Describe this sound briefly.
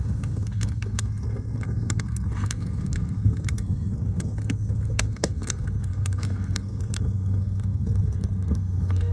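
Wood campfire crackling.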